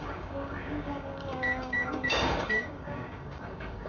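Panasonic top-loading washing machine's control panel beeping as its buttons are pressed: several short, high, single-pitch beeps, with one louder, brief burst a little after two seconds in.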